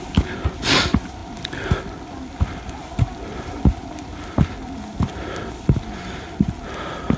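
Footsteps of a hiker climbing an earthen trail with log steps: a steady walking rhythm of dull thuds, about three every two seconds, with a short hiss about half a second in.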